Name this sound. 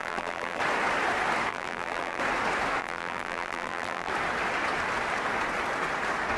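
audience applause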